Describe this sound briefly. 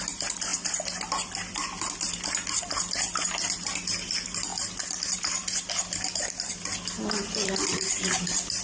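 A fork beating raw eggs in a stainless steel bowl: a steady run of quick metal clinks and scrapes against the bowl.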